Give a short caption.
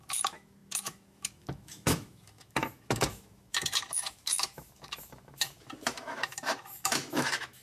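Steel hand wrenches clinking and a ratchet clicking in quick, even runs as the nuts on the crankcase bolts of a Harley-Davidson 45 flathead engine are run down and tightened.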